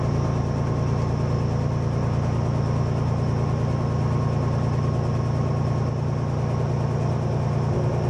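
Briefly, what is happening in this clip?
Vintage Árpád diesel railbus running along the track, heard from inside its driver's cab: a steady engine drone mixed with the running noise of the wheels on the rails.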